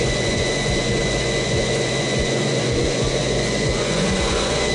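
CNC lathe spindle running with a steady high whine while drilling stainless steel bar stock, with coolant spraying over the work. At the very end the whine starts to fall in pitch as the spindle winds down.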